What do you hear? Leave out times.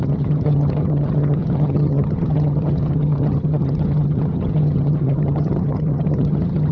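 Motorcycle engine running steadily while riding, mixed with steady wind rush over the microphone.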